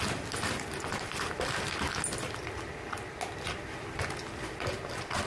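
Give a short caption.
Dog tearing wrapping paper off a present with its mouth and paws.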